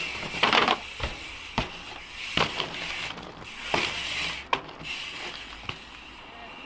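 Dirt jump bike's tyres rolling and scrubbing on tarmac, with several sharp knocks as the wheels land and pivot through a 180 and a half cab on flat ground.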